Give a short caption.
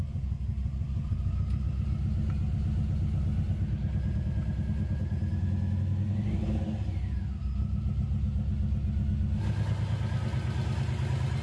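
Subaru EJ20 turbocharged flat-four engine running at idle.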